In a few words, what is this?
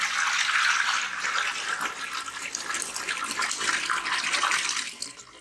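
pouring water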